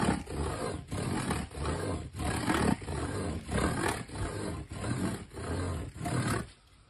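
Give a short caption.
Worm fiddling.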